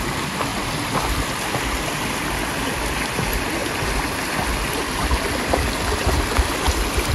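Small rocky creek running steadily, with a hiker's footsteps on fallen leaves, the steps' low thumps getting heavier toward the end.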